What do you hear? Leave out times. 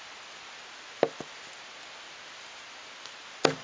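Wood being chopped.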